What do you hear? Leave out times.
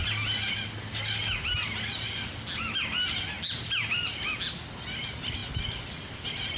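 Many tropical forest birds chirping and calling over a steady high insect drone.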